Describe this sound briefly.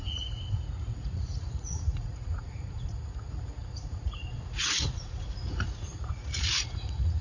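Forest ambience: scattered short bird chirps over a steady low rumble.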